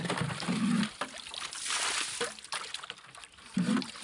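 Plastic bucket plunged into water in a freshly cut hole in thick ice, the water sloshing and splashing as it is scooped out, coming in several noisy surges.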